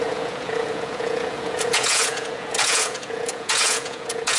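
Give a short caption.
Graphotype metal-plate embossing machine with its motor humming steadily.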